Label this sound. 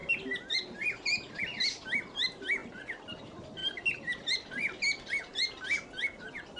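parrot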